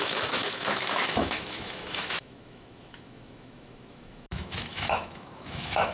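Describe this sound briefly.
Kitchen knife chopping on a cutting board.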